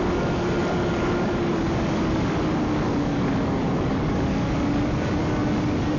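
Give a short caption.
BMW S1000RR sport motorcycle's inline-four engine pulling at highway speed under heavy wind rush.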